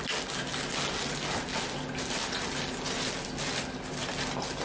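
Clear plastic wrapper crinkling and crackling in the hands, in irregular small clicks with one sharper snap about a quarter second in, over a faint steady low hum.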